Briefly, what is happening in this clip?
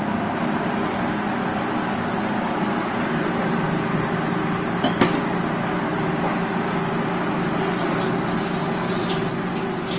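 A kitchen knife knocking and cracking through the shell of a Balmain bug (slipper lobster) on a plastic cutting board over a steady kitchen hum.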